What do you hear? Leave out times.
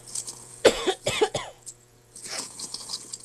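A woman coughing in several fits.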